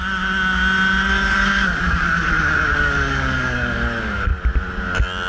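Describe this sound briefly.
Racing kart engine heard from the onboard camera at racing speed. Its pitch climbs along the straights and falls away sharply several times as the driver lifts for corners, over a steady low rumble.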